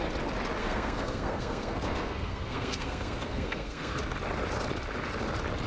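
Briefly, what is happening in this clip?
Wind buffeting an action camera's microphone as a mountain bike runs fast downhill, with tyres rolling over loose dirt and gravel and frequent knocks and rattles from the bike over bumps.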